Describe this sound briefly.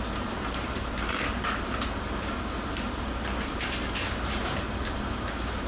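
Puppies scuffling in a cardboard box lined with a burlap sack: scattered short scratches and knocks of paws and bodies against the cardboard and burlap.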